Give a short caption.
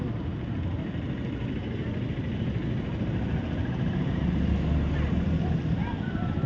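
Road traffic going by on a wet road.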